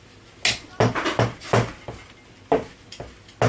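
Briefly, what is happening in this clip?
A hand tool clicking and knocking against an old electric motor's metal housing and screws as it is being taken apart.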